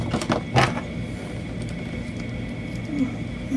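A few faint clicks of plastic construction-toy parts being handled within the first second, over a low steady hum.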